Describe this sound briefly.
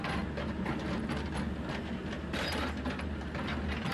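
Mini excavator's diesel engine running steadily under load, with repeated sharp clanks and knocks as its steel bucket pushes and scrapes against a bollard pole to work it loose.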